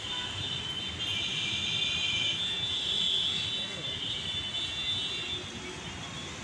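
Train running, its wheels squealing on the rails: a high, wavering screech that swells in the middle and fades near the end, over a steady rumble.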